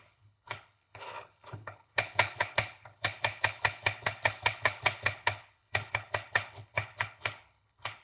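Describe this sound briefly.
Kitchen knife slicing radishes on a wooden chopping board.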